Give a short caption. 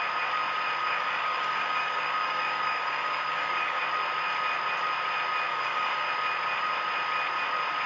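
Sound decoder in an HO-scale Great Northern F45 model locomotive playing its diesel engine at idle through the model's small speaker: a steady hissy running sound with a constant high whine.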